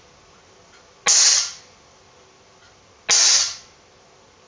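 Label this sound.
airgun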